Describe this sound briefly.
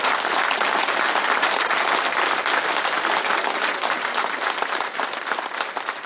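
Theatre audience applauding.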